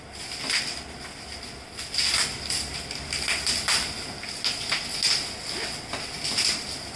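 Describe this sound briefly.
Plastic wrapping crackling and crinkling as it is cut with a knife and peeled off a boxed book, in a steady run of short crackles.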